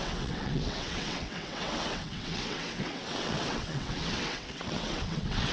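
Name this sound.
skis on snow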